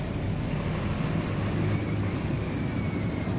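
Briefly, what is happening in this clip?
Heavy diesel truck tractors hauling tank trailers, engines running steadily as they move off at low speed, with tyre and road noise.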